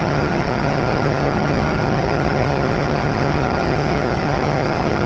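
Steady noise of a W7 series shinkansen standing at a covered station platform, with its onboard equipment running.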